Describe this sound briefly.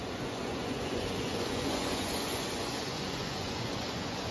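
Lionel O gauge toy trains running on three-rail tubular steel track: a steady rolling rumble and motor whir from the metal wheels and locomotives.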